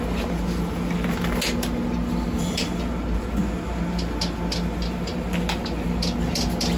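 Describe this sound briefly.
Steady low hum of operating-room equipment.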